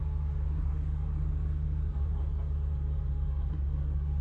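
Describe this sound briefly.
Supercharged Chevrolet Chevette's four-cylinder engine and drivetrain running steadily at highway speed, heard from inside the cabin as a strong low drone under steady road noise.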